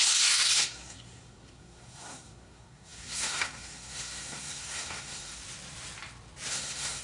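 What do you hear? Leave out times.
3M pre-taped plastic masking film rustling and crinkling as it is unrolled off the roll and pressed onto the motorhome.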